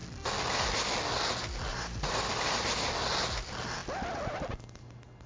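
Granules of fire-extinguishing capsules (a liquid extinguishing agent held in orange capsules) poured onto a small paper fire, crackling and popping densely as they burst and scatter in the flames. The crackle dies away over the last second or two as the fire goes out.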